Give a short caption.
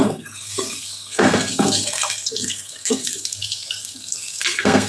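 Battered tempeh sizzling and crackling in hot oil in a wok. A wooden spatula knocks and scrapes against the pan now and then as the pieces are turned.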